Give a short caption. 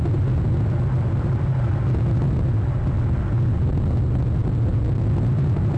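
Steady, loud low rumbling noise that runs unchanged, with a fainter hiss above it.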